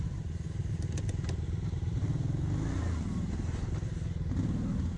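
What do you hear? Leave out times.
Quad (ATV) engine running close by, idling with repeated throttle revs that rise and fall in pitch.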